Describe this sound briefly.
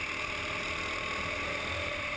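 Go-kart engine running at racing speed, its pitch climbing and falling as the throttle is opened and lifted through the corners.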